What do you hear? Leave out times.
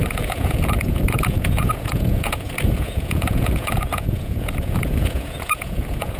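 Mountain bike rattling down a rocky dirt singletrack, heard from a handlebar-mounted camera: a dense, uneven run of clicks and knocks from the bike and mount jolting over stones, over a steady low rumble of tyres and wind.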